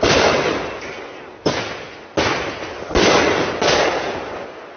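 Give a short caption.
Fireworks finale.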